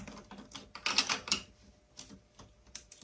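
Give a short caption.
Large plastic building blocks and marble-run track pieces clicking and clattering as they are handled and pressed into place, in scattered bursts of sharp clicks with quiet gaps between.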